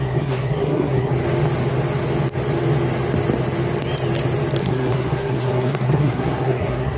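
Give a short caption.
Steady low mechanical hum of a running motor.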